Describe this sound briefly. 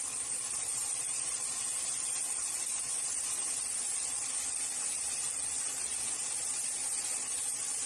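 Steady machinery hiss with a faint even hum, without any stitching rhythm.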